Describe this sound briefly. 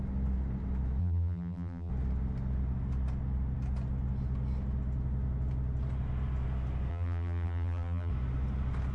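Kenworth K200 cabover truck's Cummins diesel engine running steadily as the truck pulls away and drives slowly.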